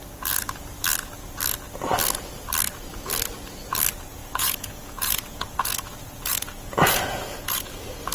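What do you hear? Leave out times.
Small hand screwdriver driving a screw into a 3D-printed plastic adapter part.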